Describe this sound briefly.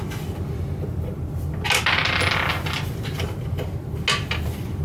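Milwaukee cordless drill-driver backing bolts out.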